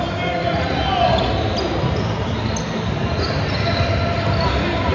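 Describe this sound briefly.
Basketballs bouncing on the court during a game in a large, echoing gym hall, with short high squeaks coming and going, typical of sneakers on the court floor.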